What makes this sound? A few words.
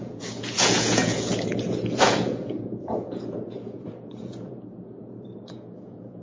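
plastic wrappers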